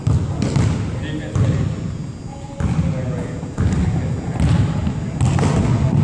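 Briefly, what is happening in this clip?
Basketballs bouncing on a hardwood gym floor: irregular thuds throughout, with no steady rhythm. Indistinct voices of players talking underneath.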